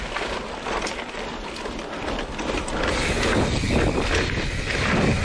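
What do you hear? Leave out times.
Wind rushing over the microphone and mountain bike tyres rolling over a dirt trail while riding downhill.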